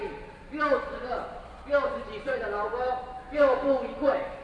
Gongyuan Rd., Zhongzheng Dist., Taipei City - Labor protest